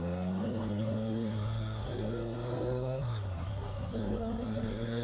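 Triumph Daytona 675R's 675 cc inline-three engine, breathing through an aftermarket Scorpion exhaust, under acceleration while riding: loud, with the engine note rising in pitch in three pulls, broken by short dips about a second and a half and three and a half seconds in.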